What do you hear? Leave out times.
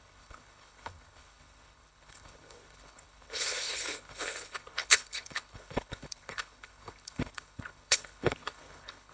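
Close-miked chewing and crunching of food, faint.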